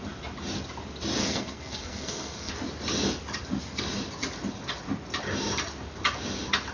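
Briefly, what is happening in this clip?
Pig crunching dry feed pellets from a bowl: faint, irregular crunching clicks.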